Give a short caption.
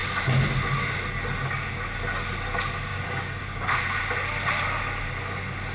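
Ice hockey play near the goal: skates scraping the ice and sticks clattering.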